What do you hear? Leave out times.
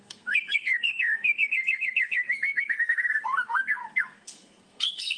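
White-rumped shama singing.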